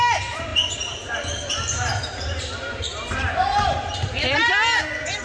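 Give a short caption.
Indoor basketball game: sneakers squeaking on the hardwood gym floor and the ball bouncing, with spectators' voices.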